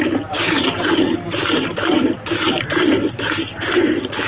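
A cow being milked by hand: regular squirts of milk from the teats hissing into a bucket of frothy milk, about two squirts a second.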